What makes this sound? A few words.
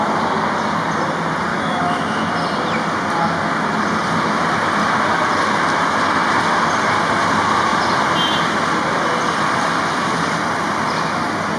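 traffic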